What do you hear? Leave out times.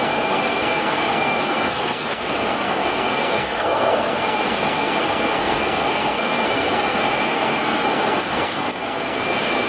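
Italian-built NAVONA square-bottom paper shopping bag making machine running.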